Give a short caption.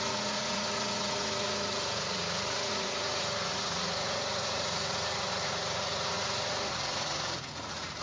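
Lifted mud-bog truck's engine held at steady revs, loud and droning, as the truck churns slowly through deep mud.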